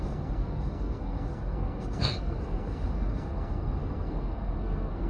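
Steady low road rumble of a moving car, heard from inside the cabin, with a short hiss about two seconds in.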